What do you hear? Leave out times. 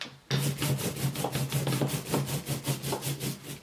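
Hand ink roller (brayer) rolled back and forth through printing ink in a plastic tray: a fast, dense run of tiny sticky clicks and rubbing, spreading the ink evenly over the roller before inking the lino.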